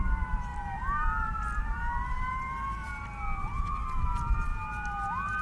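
Several emergency-vehicle sirens, fire trucks among them, wailing at once, their slow rising and falling pitches crossing each other. A steady low rumble runs underneath.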